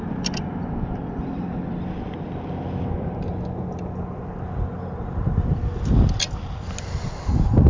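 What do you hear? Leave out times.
Steady low rumble of background noise, with a few sharp clicks and two louder low thumps late on.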